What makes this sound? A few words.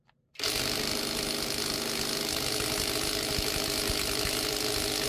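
impact wrench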